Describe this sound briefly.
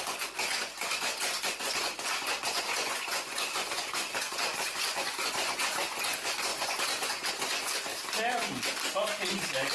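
Ice rattling and knocking inside a stainless-steel cocktail shaker tin being shaken hard, a fast, even rattle of a large ice cube and cracked ice against the metal.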